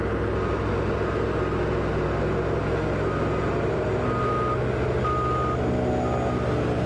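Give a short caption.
Diesel engines of an asphalt paver and a small road roller running steadily at close range.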